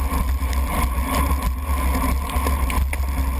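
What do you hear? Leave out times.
Steady, muffled low rumble of wind and tyre noise from a road bike racing on a wet road, heard through a GoPro's sealed waterproof housing mounted on the bicycle.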